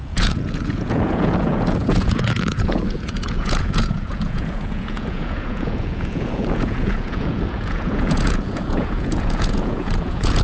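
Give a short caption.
Mountain bike riding fast down a dirt trail: wind buffeting the microphone and knobby tyres rumbling over the ground, with frequent irregular clacks and rattles as the bike hits bumps.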